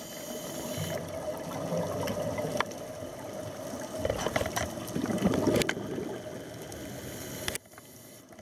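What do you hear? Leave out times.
A scuba diver's breathing heard underwater through a camera housing.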